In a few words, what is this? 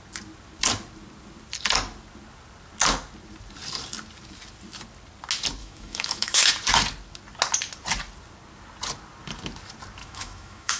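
slime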